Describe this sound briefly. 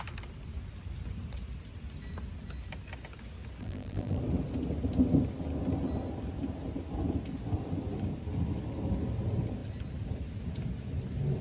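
Two long rolls of thunder over steady rain.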